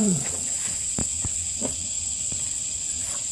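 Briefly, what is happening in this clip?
Insects droning steadily at a high pitch.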